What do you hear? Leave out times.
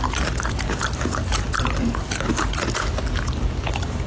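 A pit bull chewing a raw carrot: irregular crisp crunches and bites, with an occasional sharper crunch standing out.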